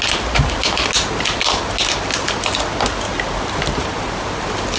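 Light, irregular clicks and taps of a plastic pry tool and gloved fingertips pressing new screen adhesive down onto an iPhone 11's frame, a dozen or so quick ticks over the first three seconds.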